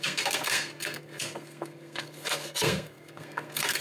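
A large spatula scraping and prying under the raft of a HIPS 3D print on the printer's build plate, in short irregular scrapes and clicks of plastic working loose, with the biggest strokes about half a second in, near the three-second mark and just before the end.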